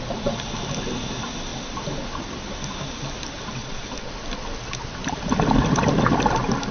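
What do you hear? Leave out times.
Scuba diver breathing through a regulator underwater: a faint hiss on each inhale.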